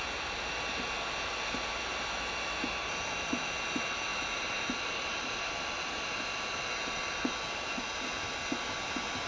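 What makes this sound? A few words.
blower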